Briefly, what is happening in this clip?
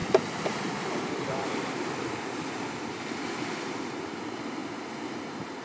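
Ocean surf breaking and washing over a rock ledge: a steady rushing.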